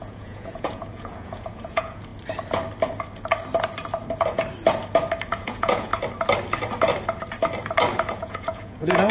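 Wooden spatula beating choux dough in a stainless-steel saucepan, a fast run of scrapes and knocks against the pan as an egg yolk is worked into the paste. Speech starts near the end.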